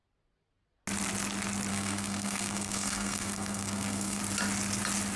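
Fried rice with egg, garlic and sausage sizzling in a pan as it is stirred, with frequent clicks of the utensil on the pan over a steady hum. It starts abruptly about a second in, after near silence.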